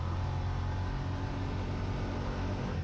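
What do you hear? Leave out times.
Yamaha Wolverine X2 side-by-side driving along a trail, heard from inside the cab.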